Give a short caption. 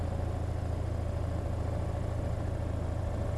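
Cessna 182's piston engine and propeller droning steadily in the cabin on final approach, with a steady higher whine that sinks slightly in pitch.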